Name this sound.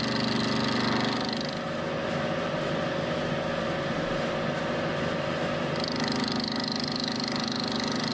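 milling machine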